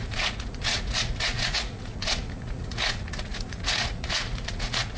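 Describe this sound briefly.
ShengShou 8x8x8 puzzle cube being turned fast during a speedsolve.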